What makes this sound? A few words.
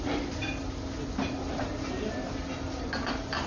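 dishes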